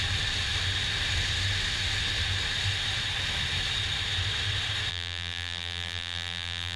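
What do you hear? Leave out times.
Motorcycle engine running at a steady cruise while the bike is ridden, mixed with steady wind rushing over the camera's microphone.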